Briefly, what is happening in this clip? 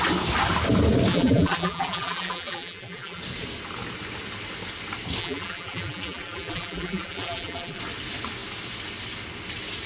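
Kitchen tap running into a plastic basin in a stainless steel sink while hands swish and rinse a bunch of paragis (goosegrass) in the water, with splashing and a few short knocks.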